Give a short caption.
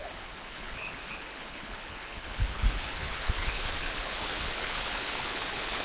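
Steady rushing of a small waterfall spilling over rocks into a pool.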